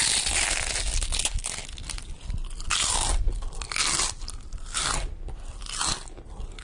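Crunchy food being bitten and chewed: a dense crackling crunch at first, then single sharp crunches about once a second.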